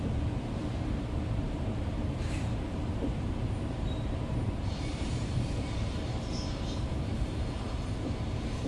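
Passenger train running, heard from inside the passenger car: a steady low rumble and running noise, with a short click about two and a half seconds in.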